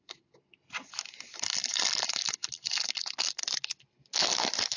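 Foil wrapper of a Panini Select basketball card pack being torn open and crinkled by hand, starting about a second in, with a short pause near the end.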